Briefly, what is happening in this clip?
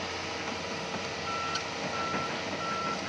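Doosan crawler excavator's diesel engine running steadily under hydraulic work.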